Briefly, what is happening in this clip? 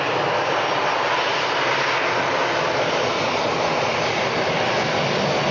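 Airbus A320's jet engines running at low taxi thrust as the airliner rolls slowly past, a steady even sound with no rise or fall.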